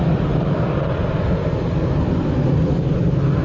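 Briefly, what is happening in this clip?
Boeing 727 climbing out after takeoff, its smoky low-bypass turbofans at climb power making a loud, steady jet rumble.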